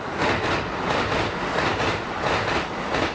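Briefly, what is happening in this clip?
Kintetsu limited express trains passing through a station at speed, their wheels clattering rhythmically over the rail joints.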